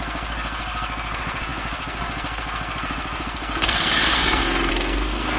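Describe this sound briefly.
Gas engine of a Woodland Mills HM126 band sawmill idling steadily.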